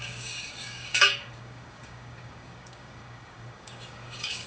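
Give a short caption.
Metal clinks and scrapes from a stainless-steel water bottle being handled, its top and straw knocking against the steel rim.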